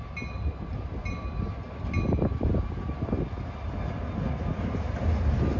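Freight train passing with a heavy, steady rumble. A bell dings about twice a second for the first two seconds.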